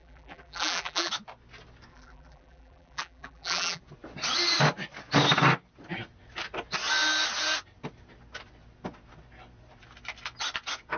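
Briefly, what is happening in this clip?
Cordless DeWalt drill run in several separate bursts.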